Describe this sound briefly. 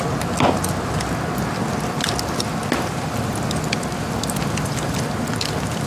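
Wood fire burning in an open fireplace: a steady low rustle of flames with sharp crackles and pops at irregular intervals, a few standing out louder than the rest.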